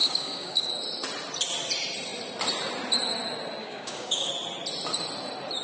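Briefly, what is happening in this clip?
Badminton doubles rally: rackets striking the shuttlecock about a dozen times at an uneven pace, with shoes squeaking on the court between shots. Spectators chatter underneath.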